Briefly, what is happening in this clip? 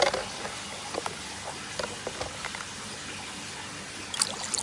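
Water sloshing and splashing in a shrimp-nursery tank as a hand stirs among the black tiger shrimp postlarvae.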